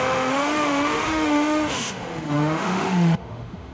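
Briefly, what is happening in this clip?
Trial buggy's engine revving hard, its pitch rising and falling as it claws up a steep muddy slope.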